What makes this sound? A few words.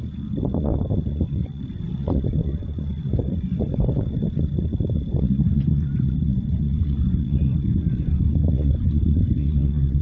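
rocket engine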